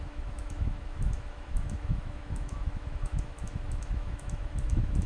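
Computer mouse clicking: about a dozen quick clicks, each a press-and-release double tick, starting about half a second in, as vertices of a cutline are placed in the mapping software. A low rumble runs under the clicks.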